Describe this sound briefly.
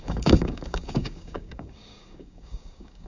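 Irregular knocks and thumps as a muskie is handled and laid onto a measuring board on a boat's floor.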